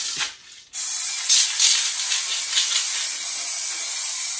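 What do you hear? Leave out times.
Aerosol spray-paint can spraying onto a metal panel.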